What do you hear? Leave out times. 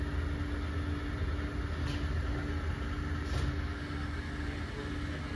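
Steady low rumble of a running vehicle, with a constant hum over it.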